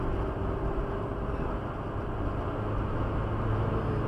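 Car engine and tyre noise heard from inside the cabin while driving on the open road and picking up speed, from about 83 to 97 km/h. A steady low engine hum sits under the road roar.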